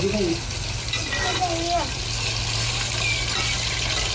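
Fish frying in hot ghee: a steady sizzle, with a low hum underneath.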